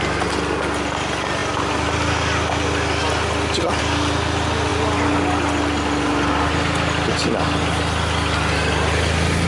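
Steady low hum of a car engine idling close by, under the indistinct voices of passing people and a few brief sharp sounds.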